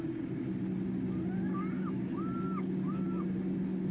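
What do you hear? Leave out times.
Steady cabin drone of a Boeing 787-8 taxiing, its engines running at low power.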